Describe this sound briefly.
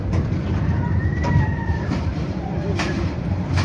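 Children's fairground train ride running on its track: a steady low rumble with a few sharp clacks as the wheels pass over the rail joints.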